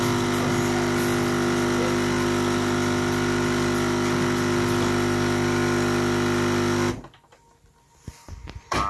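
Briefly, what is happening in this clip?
Jura Impressa C60 bean-to-cup coffee machine humming steadily as its pump forces coffee out through both spouts during brewing.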